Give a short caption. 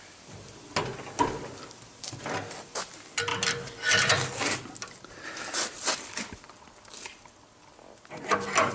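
Steel rod and a large adjustable wrench clanking, rattling and scraping against each other and a bench vise as the rod is levered round to bend it. The metal knocks come in irregular clusters with quieter gaps, a few of them leaving a short ring.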